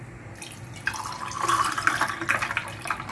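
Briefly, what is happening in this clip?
Juice poured from a glass jug into a glass tumbler over ice cubes, a splashing, trickling stream.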